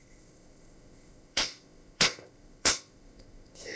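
Three sharp hand strikes, about two-thirds of a second apart, from a man slapping or clapping while he laughs, with faint breathy laughter and a steady low hum underneath.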